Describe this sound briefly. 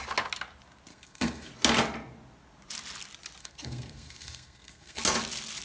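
Pink plastic bubble wrap crinkling while the plastic housing of a washing-machine control board is handled, turned over and set down on it, with several sharp plastic knocks and clicks.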